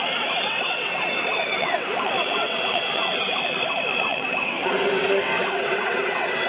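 Protest crowd noise made up of many whistles and noisemakers sounding at once: a dense din of warbling, siren-like tones. A high whistle note falls away about one and a half seconds in, and a steady low horn note joins about four and a half seconds in.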